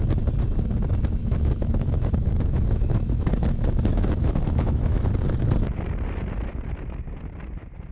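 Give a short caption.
Wind rushing over a motorcycle rider's camera microphone at speed, with the bike's engine running underneath.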